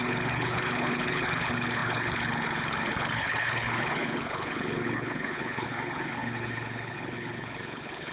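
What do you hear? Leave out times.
Gravely two-wheel walk-behind tractor with sulky seat and front mower deck, its engine running under mowing load.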